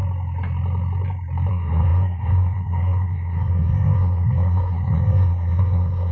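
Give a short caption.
JCB backhoe loader's diesel engine running steadily at working revs.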